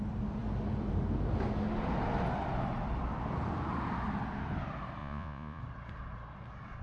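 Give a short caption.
A motor vehicle passing on the road.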